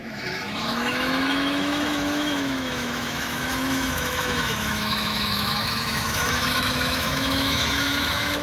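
Holden VY Commodore ute's V6 engine held at high revs in a burnout, getting louder about half a second in. The tyre has come off, and the bare steel wheel rim grinds on the road, throwing sparks.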